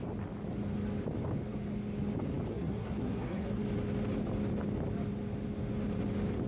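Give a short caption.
Damen ASD 2411 harbour tug's twin 16-cylinder turbocharged Caterpillar diesels running, a steady hum with a high whine over wash and wind noise on the microphone.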